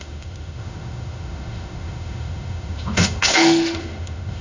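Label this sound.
air rifle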